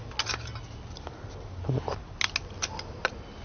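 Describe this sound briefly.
Flat screwdriver prying the pad clips off a rear brake caliper bracket: scattered sharp clicks and scrapes of metal on metal.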